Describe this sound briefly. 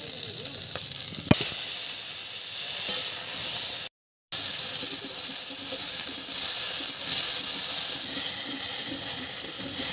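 Pieces of pointed gourd and potato frying in hot oil in a metal wok, a steady sizzle.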